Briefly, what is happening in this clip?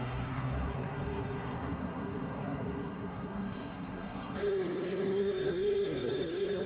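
Tram running and drawing up at a stop, its rumble and low motor hum building.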